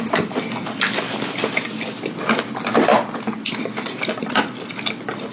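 Close-miked eating sounds: wet chewing and slurping of food, with scattered small clicks and smacks and a few louder slurps.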